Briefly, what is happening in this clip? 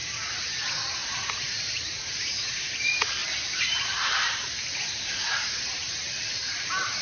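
Outdoor ambience of a bird enclosure: a steady hiss under many short, scattered bird calls.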